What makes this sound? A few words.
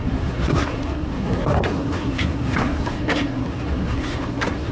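cat paws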